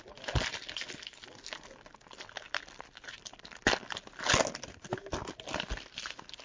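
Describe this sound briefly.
Foil trading-card pack wrappers crinkling and being torn open by hand, in irregular bursts with a few sharp snaps.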